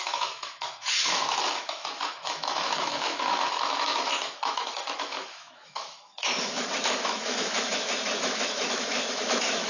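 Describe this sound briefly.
Small homemade spinning tops whirring and rattling against a plastic bucket lid.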